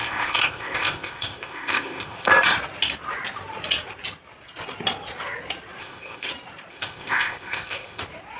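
Eating sounds of two people eating rice and curry with their hands: irregular wet clicks and smacks of chewing, loudest about two seconds in.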